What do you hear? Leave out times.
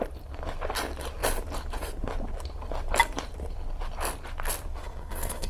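Close-up eating sounds of phở: chewing and crunching of raw bean sprouts with noodles.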